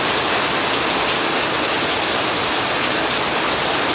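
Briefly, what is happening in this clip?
Heavy rain falling steadily, a dense even hiss of rain on surfaces.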